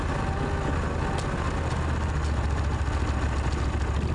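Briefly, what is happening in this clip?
An Argo amphibious ATV's engine running steadily as the vehicle drives slowly across river ice, heard close from on board.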